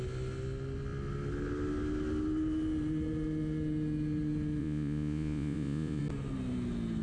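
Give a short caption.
Macbor Johnny Be Good 125 cc single-cylinder engine running while riding, heard from onboard over wind rush.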